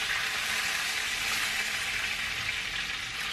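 Chicken pieces sizzling steadily in hot oil in a cast-iron skillet, fried to golden brown.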